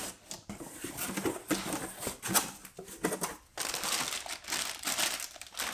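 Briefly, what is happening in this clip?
Cardboard box being opened and its flaps handled with short scraping and rustling strokes.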